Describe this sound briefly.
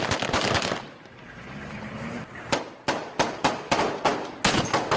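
Automatic gunfire.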